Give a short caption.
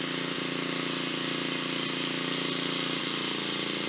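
1984 Snapper rear-engine riding mower's 8 hp Briggs & Stratton single-cylinder engine running steadily at an even, unchanging speed.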